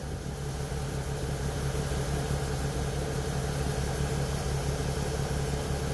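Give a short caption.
A diesel engine drones steadily while shelled corn pours from a grain cart's auger spout into a grain trailer.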